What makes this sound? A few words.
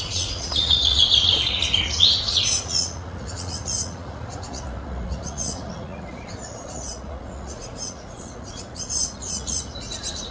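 bird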